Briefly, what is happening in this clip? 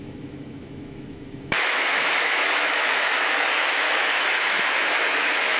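Yak-52 cockpit noise heard through the intercom.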